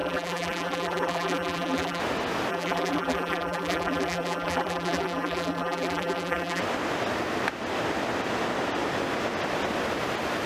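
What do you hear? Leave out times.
Fast mountain river rushing over boulders: a steady, even rush of white water.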